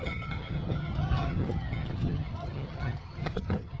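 Indistinct voices calling out, with no clear words, over a steady low rumble and rustle of a climber's camera microphone moving through a tree. A couple of sharp knocks come about three and a half seconds in.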